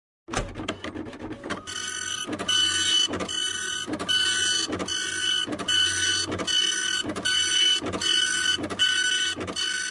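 A rhythmic mechanical whirring with two steady high tones, pulsing about one and a half times a second. It starts about one and a half seconds in, after a few faint clicks.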